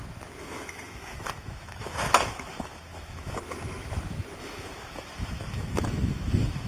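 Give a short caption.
Footsteps on a dirt path with camera handling noise.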